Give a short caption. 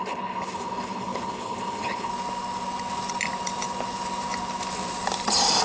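Slices of Spam frying in a hot cast-iron skillet: a steady sizzle with scattered small crackles and pops.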